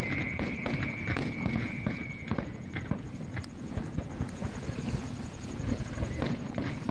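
Fireworks display: an irregular rapid series of sharp bangs from aerial shells bursting. The bangs thin out in the middle and pick up again near the end.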